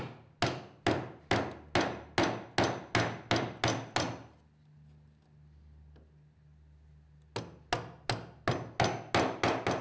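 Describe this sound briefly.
Wood chisel driven by quick light mallet taps, paring back the walls of a halving-joint socket in Fijian cedar.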